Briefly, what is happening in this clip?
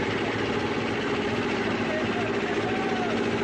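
A backhoe's diesel engine running steadily under load while it digs, with crowd voices mixed in.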